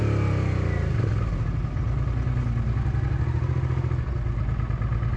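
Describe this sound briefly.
Suzuki SV650S's 645 cc V-twin with an Akrapovic full exhaust system.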